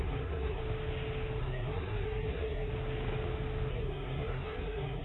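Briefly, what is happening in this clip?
A steady hum at one constant pitch over an even low background hiss, with no separate knocks or handling sounds.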